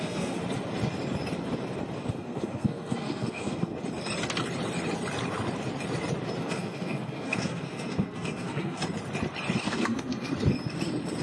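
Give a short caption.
Wooden roller coaster train running along its wooden track, heard from on board: a steady rumble and clatter of the wheels over the track, full of small clicks and knocks.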